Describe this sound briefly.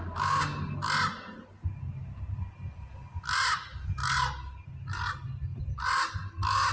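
Raven calling over and over.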